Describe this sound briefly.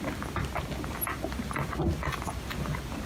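Newborn black and tan coonhound puppies nursing: soft, scattered suckling and smacking clicks.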